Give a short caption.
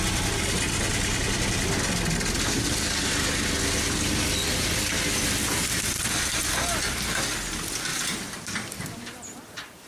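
1964 GMC pickup's 305 V6 engine running after being started.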